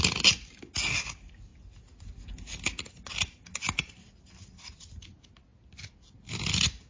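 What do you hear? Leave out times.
Knife blade scraping and shaving a dry white bar in short, irregular strokes, each a rasping scratch with pauses between.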